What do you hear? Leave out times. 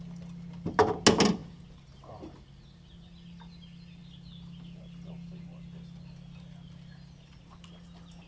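A trotline being hauled in by hand from an aluminium johnboat.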